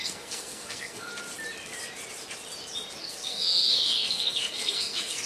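Small birds singing: scattered short, high chirps and whistles, with one louder, scratchy call lasting about half a second around four seconds in.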